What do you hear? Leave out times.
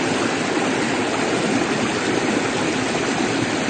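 Mountain trout stream running over rocks: a steady, loud rush of water up close.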